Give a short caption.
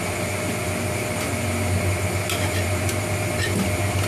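Scattered light clicks and knocks of hard plastic model parts and a screwdriver being handled on a tabletop.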